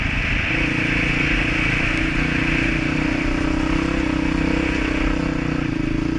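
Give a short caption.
Dirt bike engine running under changing throttle, heard from a helmet-mounted camera.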